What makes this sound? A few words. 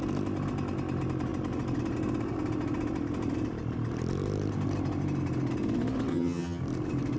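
dirt bike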